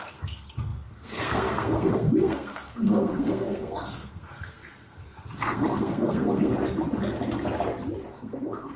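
Bathwater sloshing and splashing in a full tub as a clothed body moves in it, with the knees drawn up. There are two bouts of a few seconds each, starting about one and a half seconds in and again about five and a half seconds in, with smaller splashes before them.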